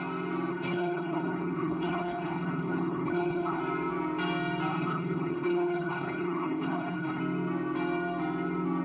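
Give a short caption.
Church bells ringing together in a festive 'dopli' peal, a continuous stream of quick, evenly spaced strokes with the tones ringing on and overlapping.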